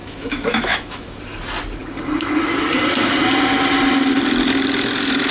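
A few light knocks as the wooden blank is handled, then the wood lathe's motor starting up about two seconds in. Its whine rises in pitch as it spins up and then runs steadily.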